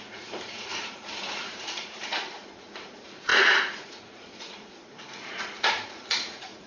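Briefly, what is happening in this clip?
Handling noise of a homemade arm-prosthesis mock-up as it is put on.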